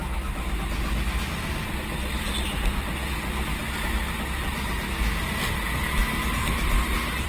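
Go-kart engine running at racing speed, heard from onboard the kart, a steady mechanical drone with a few brief louder peaks.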